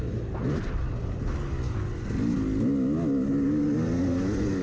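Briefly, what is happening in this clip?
Yamaha YZ250 motocross bike engine heard onboard while riding a dirt track, the revs climbing and dropping off again and again as the rider throttles through shifts, jumps and corners, with wind rushing over the microphone.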